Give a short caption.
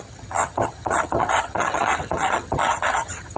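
Pen writing on a paper worksheet: faint, scratchy strokes in quick runs.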